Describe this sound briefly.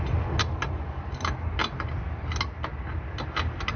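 Sharp, irregular metal clicks and clinks of hand tools working the mounting nuts of a Nissan pickup's brake master cylinder loose from the brake booster.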